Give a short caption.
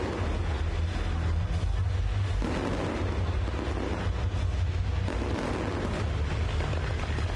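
Large fireworks display: a continuous, dense rumble of shell bursts and crackle, loud and steady, with no single bang standing out on its own.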